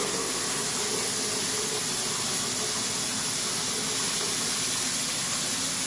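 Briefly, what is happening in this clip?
Walk-in shower running.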